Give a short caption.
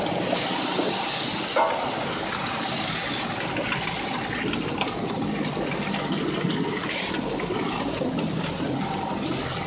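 Steady running noise of an off-road vehicle driving slowly over a rough dirt track, heard from inside the cab.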